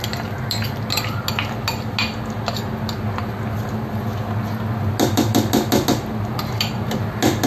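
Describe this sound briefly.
A serving spoon scraping and tapping chopped coriander out of a bowl into a cooking pot. It makes scattered light clicks.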